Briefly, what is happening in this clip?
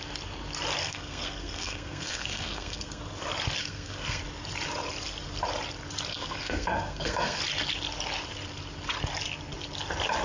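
A spatula stirring saucy macaroni and chopped parsley in a stainless-steel pot: wet squelching and scraping in irregular strokes.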